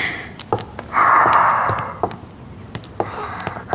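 A person breathing hard in distress: two long, breathy sighs about a second and a half apart, the second the louder, with faint clicks and taps between.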